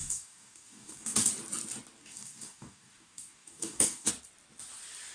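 Hands handling a cardboard shipping box: scattered scrapes and rustles on the cardboard, with a few sharp clicks about a second in and around three and a half seconds in.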